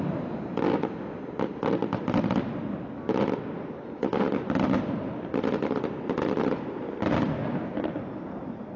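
Aerial firework shells bursting overhead in an irregular string of sharp bangs, with rumbling echo between them. The bangs come thick through most of the stretch and thin out and weaken toward the end.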